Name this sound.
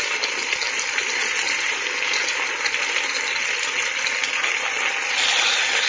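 frying food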